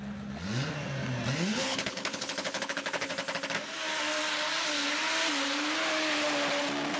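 Toyota AE86 drag car's engine revving up, then stuttering rapidly at high revs for about two seconds, then held at high, steady revs under a loud rushing hiss. It cuts off abruptly near the end.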